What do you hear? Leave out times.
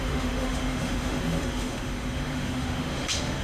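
Metal tongs clinking now and then against stainless steel trays and counter as shawarma wraps are filled, over a steady mechanical hum.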